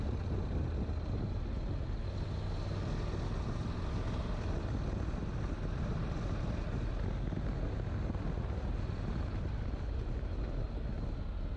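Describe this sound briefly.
Honda NC700X's 670 cc parallel-twin engine running under way, a steady low engine note, with wind rushing over a bare camera microphone.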